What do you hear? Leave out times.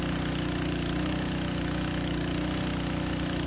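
Portable trash pump's small gasoline engine running steadily at constant speed, drawing pool water for the firefighters' hose lines, with a steady hiss of water spray over it.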